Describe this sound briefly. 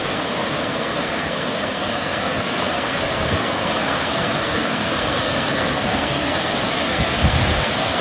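Ocean surf breaking and washing up a sandy beach, a steady rushing noise.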